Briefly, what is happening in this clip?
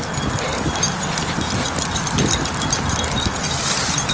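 Footsteps while walking, with rustling and handling noise from a handheld phone and a few faint clicks.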